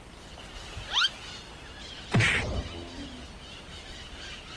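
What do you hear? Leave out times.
Rural outdoor ambience with birds calling and a faint steady background hiss.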